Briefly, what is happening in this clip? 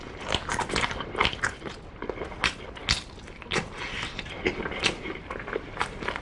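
Close-miked mukbang eating sounds: a person biting and chewing oven-baked chicken drumstick meat off the bone, a dense, irregular run of sharp mouth clicks and smacks.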